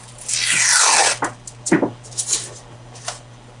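Adhesive tape pulled off its roll in one long rasping peel lasting about a second, followed by a soft knock and a few light crinkles and ticks.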